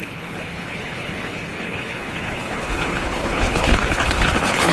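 Steady outdoor background rumble fading up, then from about three and a half seconds in the clattering clicks of a wheeled suitcase rolling over paving, with footsteps.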